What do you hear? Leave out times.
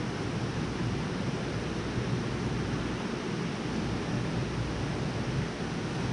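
Steady rushing of water flowing through the hatchery tanks, with a low steady machine hum underneath.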